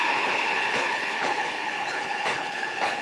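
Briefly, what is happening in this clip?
JR East E657 series electric train slowing along the platform, its whining tones falling slowly in pitch as it brakes, with scattered clicks of the wheels over rail joints.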